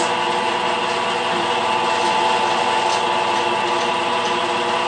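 Force International knee mill's spindle motor switched on, starting suddenly and then running steadily with a hum of several steady tones.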